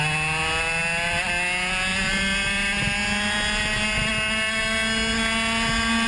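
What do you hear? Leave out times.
Easykart racing kart's two-stroke engine at full throttle, its pitch climbing steadily.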